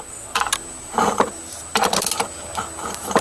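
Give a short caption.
Socket wrench turning rusty nuts on a steel sidecar chassis clamp.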